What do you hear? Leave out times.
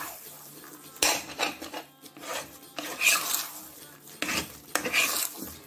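A metal ladle scraping and stirring thick apple halwa around an iron kadai.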